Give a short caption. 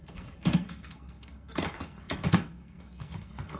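A Mitsubishi Electric canister vacuum cleaner being moved about on a wooden floor: four or five sharp plastic knocks and clicks over a low, faint, steady hum.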